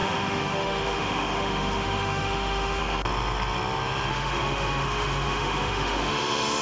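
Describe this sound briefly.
Snowmobile engine running steadily.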